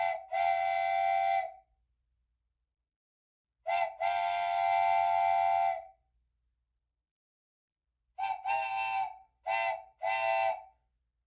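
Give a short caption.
Steam whistle blowing repeated blasts, each a chord of several tones.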